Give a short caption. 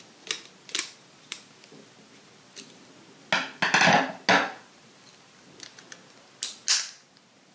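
Small metallic clicks and taps of an American Lock 1106 padlock being reassembled by hand: its brass core and steel shackle going into the aluminium body. There are a few louder rattling scrapes.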